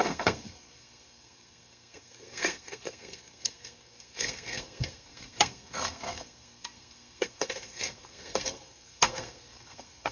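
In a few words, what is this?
bobcat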